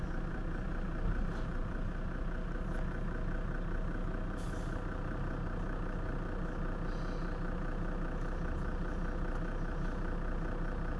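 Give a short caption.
Mercedes-Benz Citaro city bus's rear engine idling steadily while the bus stands at a stop.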